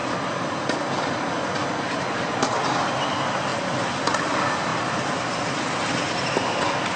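Tennis balls struck by rackets: a few sharp pops spaced a second or two apart, over a steady rushing background noise.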